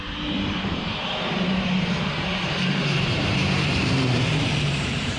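Twin-engine turboprop military transport plane flying low overhead on its landing approach. Its engine and propeller drone grows louder to a peak about three and a half seconds in and drops in pitch as it passes, then eases a little.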